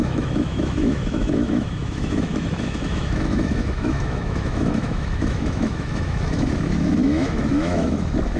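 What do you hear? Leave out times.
Off-road dirt bike engine running under load on a trail ride, rising and falling with the throttle.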